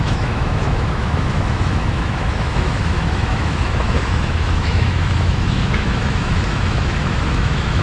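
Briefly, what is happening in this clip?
Steady road traffic running past, heard as a continuous low rumble.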